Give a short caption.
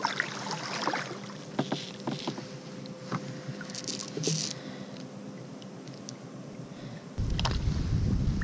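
Kayak paddle strokes in still swamp water: the blade dipping and splashing.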